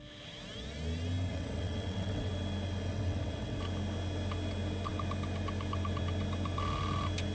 External-storage-enclosure-switch-on-and-hard-drive-spin-up
Sound of the enclosure being switched on and the drive spinning up to 5400 rpm, going through its head alignment procedure. Noisy recording with cooling fan and case sounds.
Storage, Hard-Disk-Drive, Datacenter, Office, Fan, Computers, Cooling-Fan, Business, Retrocomputing, Old, 1990, Disk-Drive, HDD, Computer, Computer-Fan